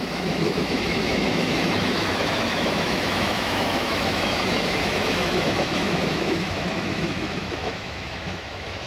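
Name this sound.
railcar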